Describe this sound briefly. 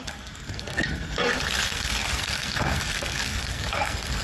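Fish balls and strips of luffa gourd sizzling in hot oil in a steel wok, with a metal spatula scraping and clicking against the pan as it stirs.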